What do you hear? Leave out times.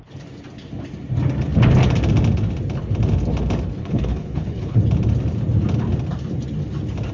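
Thunder following a lightning flash.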